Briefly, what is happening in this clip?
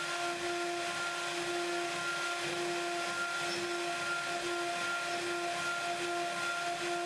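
SM-2130 CNC router's high-speed spindle running with a steady high whine.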